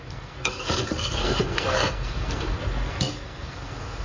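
Metal spoon stirring and scraping through cooked rice in a metal pot for a second or so, then a single clink of spoon on pot.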